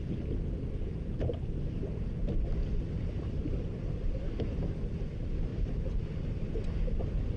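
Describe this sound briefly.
Water lapping against a bass boat's hull, with a steady low rumble and a few light ticks.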